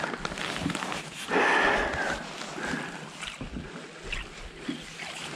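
Jacket fabric rustling and a lifejacket zipper clicking against a chest-mounted action-camera microphone as the wearer moves in an aluminium boat. There is a louder rustle about one and a half seconds in, and scattered sharp clicks, a few of them close together near the end.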